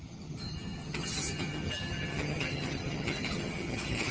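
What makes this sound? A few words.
freight train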